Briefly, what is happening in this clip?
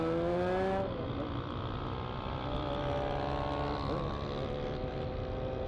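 Honda XR 250 Tornado's single-cylinder engine accelerating from a stop through the gears.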